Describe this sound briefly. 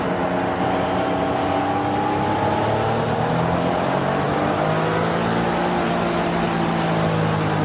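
Yamaha XSR900's inline three-cylinder engine under hard riding, its revs rising and falling again and again as the bike accelerates and slows.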